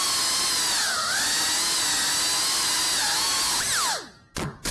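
FPV quadcopter motors and propellers whining loudly, the pitch sweeping up and down with the throttle. About four seconds in the motor noise drops away, followed by two sharp knocks.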